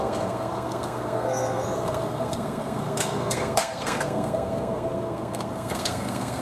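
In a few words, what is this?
car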